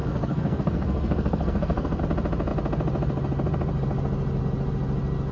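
Small helicopter in flight, heard from inside the cockpit: a steady engine and rotor drone with a fast, even pulsing.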